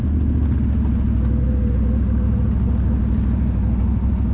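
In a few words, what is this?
ATV engine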